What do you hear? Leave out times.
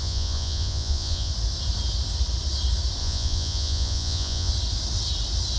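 Outdoor ambience: a steady, high-pitched chorus of insects, with low wind rumble on the microphone.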